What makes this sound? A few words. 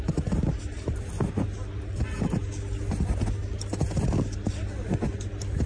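footsteps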